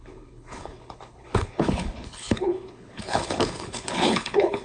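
A picture book being handled and its page turned: paper rustling, with two sharp knocks about one and a half and two and a half seconds in.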